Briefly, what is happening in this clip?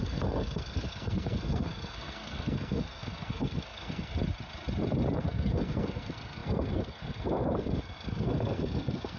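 A vehicle engine idling steadily.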